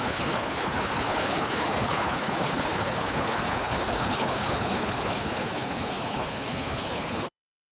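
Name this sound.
river rapids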